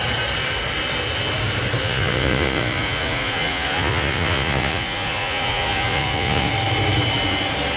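Electric hand mixer running steadily, its beaters whisking batter in a metal bowl: a constant motor whine.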